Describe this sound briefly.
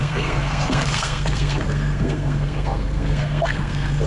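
A boat engine idles with a steady low hum, with a few short splashes and knocks as a small yellowtail kingfish is handled at the water's surface.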